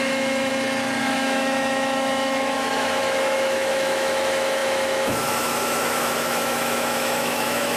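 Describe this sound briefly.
Accurpress 100-ton hydraulic press brake's electric motor and hydraulic pump running, a steady hum of several tones, with a few faint knocks.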